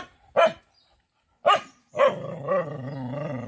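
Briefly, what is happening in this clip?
A dog barks three short, sharp times.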